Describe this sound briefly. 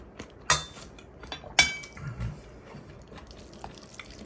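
Close-miked eating: chewing and crunching of food.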